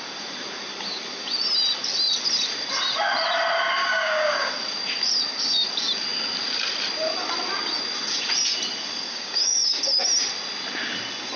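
Long-tailed shrike nestlings giving short, high begging chirps now and then over a faint steady high tone. About two and a half seconds in, a rooster crows once in the background.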